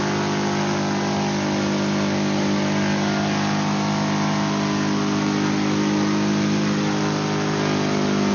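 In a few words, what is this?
model helicopter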